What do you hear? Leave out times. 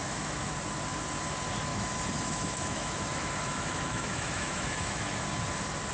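Caterpillar 320D excavator's diesel engine running steadily as the machine moves onto a lowbed trailer.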